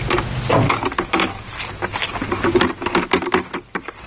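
A person walking on grass: irregular footsteps with short crunching taps, a brief run of them about three seconds in, then a short quieter stretch near the end.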